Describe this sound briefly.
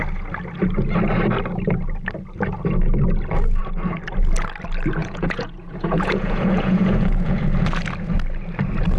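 Water rushing and slapping against a kiteboard as it skims across choppy water, heard from a camera mounted on the board's deck, with a steady low rumble and frequent sharp slaps as chop hits the board.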